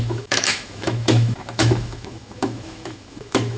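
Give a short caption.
Plastic LEGO bricks clicking and clacking irregularly as parts are handled, pressed together and fitted into the slot machine body.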